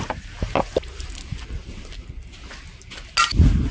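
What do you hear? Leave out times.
Things being crushed and broken: a few crackling clicks.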